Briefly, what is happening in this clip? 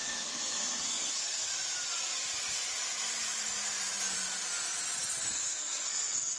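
Air Tractor crop duster's turboprop engine whining, its pitch falling slowly as the turbine winds down.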